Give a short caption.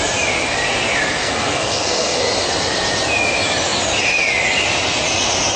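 Birds calling in a forest soundscape.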